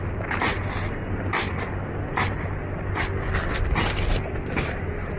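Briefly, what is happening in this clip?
Weeds and grass being cleared from a plot by hand.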